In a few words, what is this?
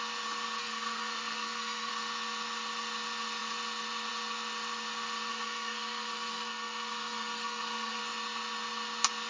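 film projector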